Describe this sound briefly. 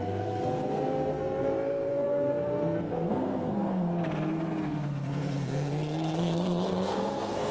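GT race car engines running in the pit lane, blipping the throttle and pulling away one after another.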